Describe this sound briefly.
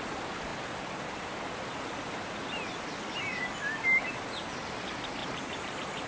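Steady rushing water ambience.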